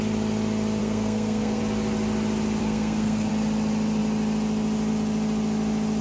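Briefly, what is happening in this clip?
Delamination mill's electric motor running steadily, an even machine hum with a strong low tone and a few higher steady overtones that do not change.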